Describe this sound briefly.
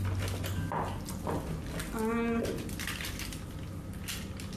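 Kitchen handling noises as raw chicken is seasoned by hand.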